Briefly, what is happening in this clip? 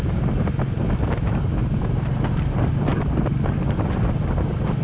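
Wind buffeting the microphone while riding a Royal Enfield Meteor 350, whose single-cylinder engine runs underneath at an even level, with no change in speed.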